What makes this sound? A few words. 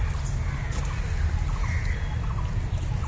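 animal call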